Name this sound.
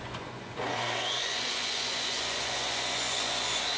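miter saw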